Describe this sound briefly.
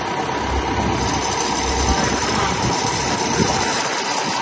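A John Deere loader tractor's diesel engine idling steadily, with wind buffeting the microphone in uneven low rumbles.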